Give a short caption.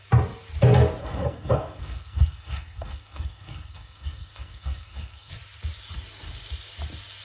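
Apple slices frying in butter and sugar in a frying pan while being stirred with a spatula.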